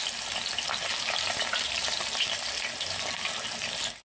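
Chicken keema kababs shallow-frying in hot oil in a pan: a steady sizzle and crackle, with a light click about a second in. The sound cuts off abruptly just before the end.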